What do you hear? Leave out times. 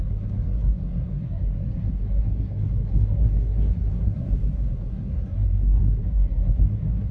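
A car being driven on a snow-covered road, heard from inside the cabin: a steady low rumble of engine and tyres.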